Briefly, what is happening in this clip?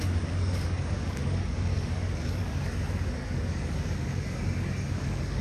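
City street traffic: a steady low engine rumble from vehicles close by, over a general haze of street noise.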